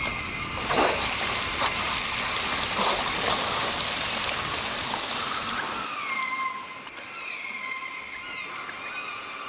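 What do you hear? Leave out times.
Orca (killer whale) calls.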